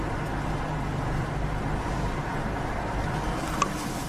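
Steady rumble of the car's engine and tyres on the road, picked up by a dashcam inside the car, with a couple of short sharp clicks near the end.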